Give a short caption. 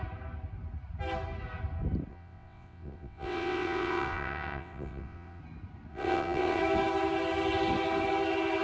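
A freight train's diesel locomotive horn sounds four blasts.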